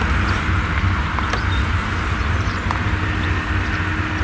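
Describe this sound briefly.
Tractor engine pulling a mounted reversible plough through soil, a steady low drone.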